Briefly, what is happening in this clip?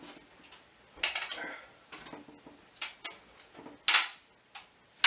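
Clinks and clanks from a stainless-steel pot still and its metal fittings being handled as it is put back together on the stove. The knocks come irregularly, about a dozen and a half, and a few ring briefly.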